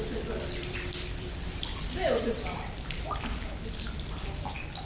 Gmina Kętrzyn, Poland, rain in Wolf's Lair
evening visit to Hitler's bunkers in Poland. mild rain, the leaking roof...not so many tourists...
Czerniki, Warmian-Masurian Voivodeship, Poland, 11 August 2014, ~20:00